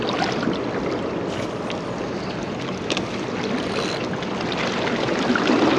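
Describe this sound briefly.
Water washing against the jetty, a steady rushing hiss with a few faint clicks.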